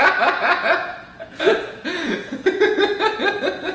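Two young men laughing hard together, in quick repeated voiced bursts that tail off near the end.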